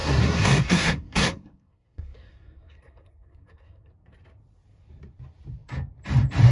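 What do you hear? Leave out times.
Cordless drill driving screws.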